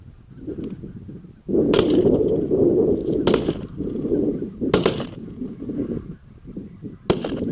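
Shotgun volley: five shots over about five and a half seconds, the third and fourth close together, starting about one and a half seconds in. Under them a flock of geese honking.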